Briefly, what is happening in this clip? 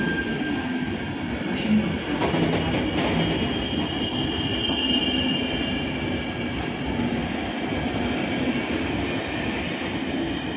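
PKP Intercity passenger coaches rolling past along a platform: a steady rumble of wheels on the rails, with thin high-pitched wheel squeals coming and going over it.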